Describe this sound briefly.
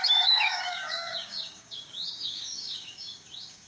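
Caged kecial kuning, a small white-eye from Lombok, singing in repeated bursts of rapid, high twittering notes. Between the bursts come several lower, longer calls from another bird.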